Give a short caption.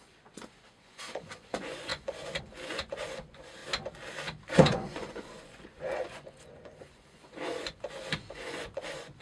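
Rope-cutting test rig in use.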